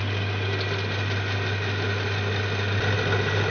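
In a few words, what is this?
workshop machine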